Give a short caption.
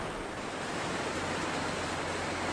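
Water rushing from the wakes and bow spray of large sportfishing yachts running through an inlet, with wind buffeting the microphone.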